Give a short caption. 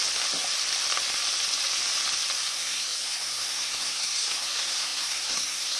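Sliced onions sizzling in hot oil in an aluminium pressure cooker, stirred with a steel spatula.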